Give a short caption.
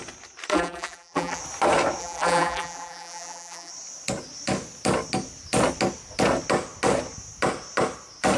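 Hammer driving steel nails into rough-sawn wooden floor planks.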